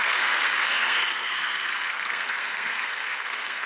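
Studio audience applauding, setting in suddenly and holding steady, with a brief high tone about a second in.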